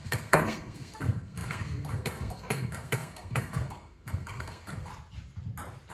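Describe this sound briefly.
Table tennis rally: the plastic ball clicking sharply off the bats and the table in quick, irregular succession.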